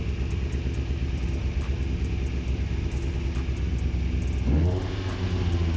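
Car engine idling with an open cone air filter fitted in place of the stock intake box. About four and a half seconds in it is revved a little, the pitch rising and holding higher, and it steps up again near the end.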